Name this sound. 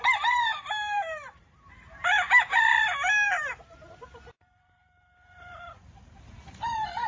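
rooster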